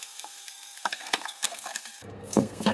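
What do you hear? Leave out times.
Handling noise from the red plastic manual bilge pump as self-fusing tape is wrapped around it: scattered sharp clicks and small knocks.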